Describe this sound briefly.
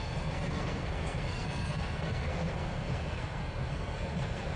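Freight cars rolling past on the rails: a steady low rumble of steel wheels with clickety-clack over the rail joints. Several brief high wheel squeals cut in.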